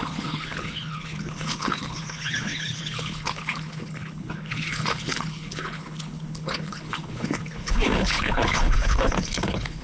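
Fishing reel being cranked as a small bass is played on a bent rod, a faint fine ticking over a steady low hum. From about eight seconds in come louder knocks and handling noise as the fish is lifted aboard.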